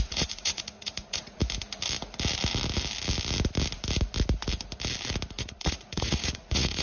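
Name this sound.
MIG welder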